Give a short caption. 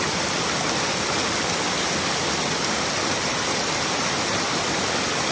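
Water rushing steadily through a breach opened in a beaver dam, spilling as a small waterfall into a churning pool below.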